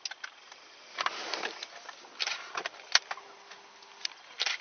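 African elephants feeding in dry bush: dry grass and twigs crackling and snapping as they are pulled, chewed and pushed through. A scatter of sharp crackles, with a longer rustle about a second in and a cluster of crackles near the end.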